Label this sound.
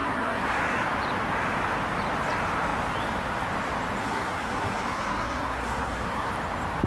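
bird ambience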